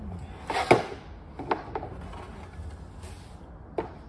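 A fine sharpening stone rubbed lightly along the side of a handsaw's teeth to take off the burr: a soft scrape with a few sharp clicks. The loudest click comes about a second in and another just before the end.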